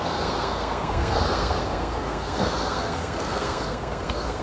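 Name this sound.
breathing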